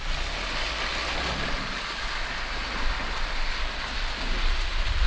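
Lifted 2009 Kia Sportage on 31-inch tyres spinning its wheels through wet grass and mud, a steady rush of churning tyres and flung mud over the low rumble of its engine, which grows louder near the end.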